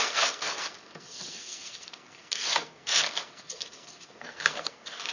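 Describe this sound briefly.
Tissue paper rustling and crinkling as hands press it into a paperboard box.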